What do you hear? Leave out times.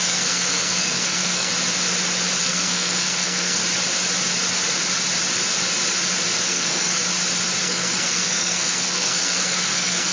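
Steady, loud machinery noise in a grain receiving pit: a constant hum under a strong hiss. Shelled corn runs out of a hopper-bottom trailer's gates into the grated pit.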